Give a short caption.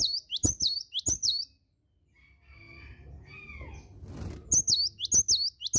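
Cinereous tit (gelatik batu) singing.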